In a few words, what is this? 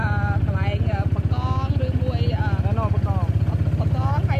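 boat engine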